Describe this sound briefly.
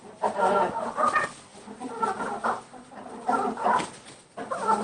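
Several domestic hens calling in repeated short bursts as they squabble over a worm.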